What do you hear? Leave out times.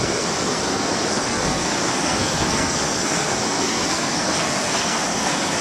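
Steady wash of ocean surf mixed with wind noise on the microphone.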